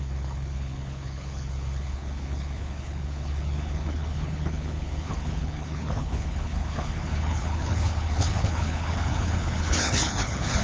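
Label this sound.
train horn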